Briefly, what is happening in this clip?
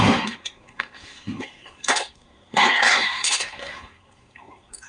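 Metal kitchen utensils clinking and clattering.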